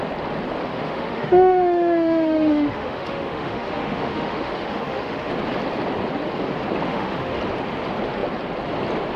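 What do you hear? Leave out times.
Steady rush of a large river running high past a stony bank. Two short wordless vocal sounds rise above it.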